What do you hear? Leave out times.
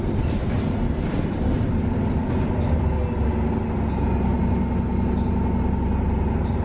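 Inside a 2019 Nova Bus LFS CNG bus under way: its Cummins L9N natural-gas engine and Voith D864.6 transmission running, a low drone with a steady whine.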